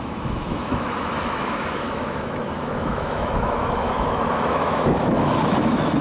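Twin-engine jet airliner on final approach, its engines' roar growing steadily louder as it nears. A faint high whine comes in over the roar in the second half.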